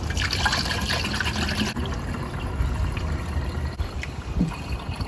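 Water trickling and dripping. It is loudest for about a second and a half starting about half a second in, then fainter, with a dull knock near the end.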